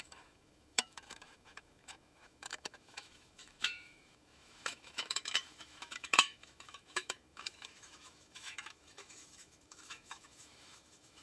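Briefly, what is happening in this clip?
Thin metal plates of a flat-pack folding camp stove clicking, clinking and scraping as they are handled, slotted together and set down.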